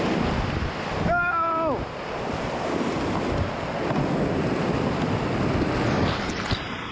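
Whitewater rapids rushing and crashing around an inflatable kayak, the water loud and steady against the microphone. A short shout cuts through about a second in, and near the end the sound turns muffled as the boat drives into the foam.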